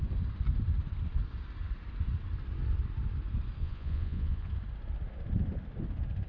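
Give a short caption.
Wind buffeting the microphone in gusts: a low rumble that rises and falls unevenly.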